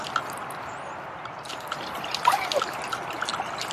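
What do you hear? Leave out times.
Shallow woodland stream trickling across a muddy path: a faint steady water sound with scattered small drips and ticks.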